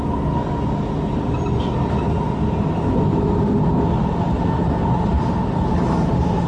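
Kawasaki C151 metro train running at speed, heard from inside the carriage: a steady rumble of wheels on rail with a constant high whine held at one pitch.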